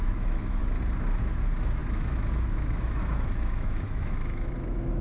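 A John Deere tractor's diesel engine running steadily under way on a wet road, heard from inside the cab.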